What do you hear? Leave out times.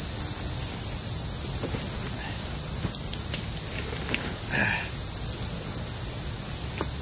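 Steady high-pitched drone of an insect chorus.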